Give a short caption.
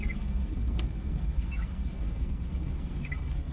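Steady low rumble of a car driving on a rain-soaked road, heard from inside the cabin.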